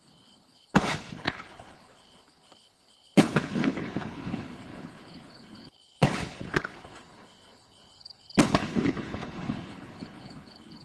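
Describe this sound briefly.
Dominator DMP345 '5 inch Fancy Tails to Break' 1.4G consumer firework cake firing.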